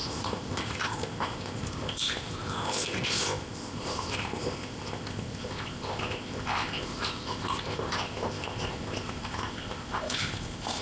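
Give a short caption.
Close-up eating sounds: wet chewing and smacking on a meatball-stuffed squid, squelchy tearing of the saucy squid by gloved hands, and a spoon clinking against ceramic bowls. The short clicks and smacks come irregularly throughout.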